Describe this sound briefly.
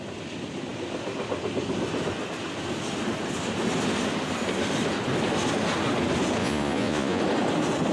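Freight train cars rolling past on the rails.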